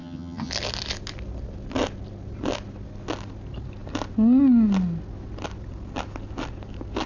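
Raw lettuce leaf being bitten and chewed, crisp irregular crunches throughout. About four and a half seconds in, a short hummed 'mmm' that rises then falls in pitch, the loudest sound.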